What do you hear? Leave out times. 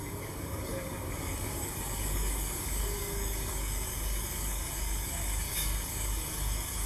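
Class 86 electric locomotive E3137 running with a steady mechanical hum.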